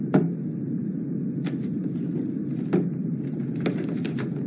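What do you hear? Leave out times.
Office room tone.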